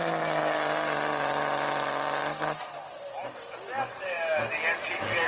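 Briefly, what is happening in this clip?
Dodge Ram's diesel engine under full load pulling a sled.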